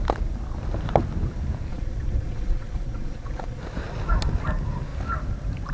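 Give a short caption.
Lake water sloshing against a kayak hull as a hand holds a hooked bass in the water to revive it.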